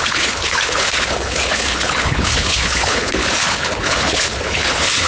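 Hooked smallmouth bass splashing and thrashing at the water's surface as it is drawn to shore, a run of irregular splashes, with wind rumbling on the microphone.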